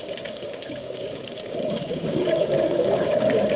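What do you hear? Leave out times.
Scuba diver's regulator breathing underwater.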